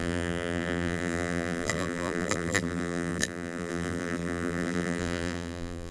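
Backpacking gas canister stove burning steadily under a cooking pot, a continuous rushing sound, with a few light clicks of handling about halfway through. The burner sound fades near the end.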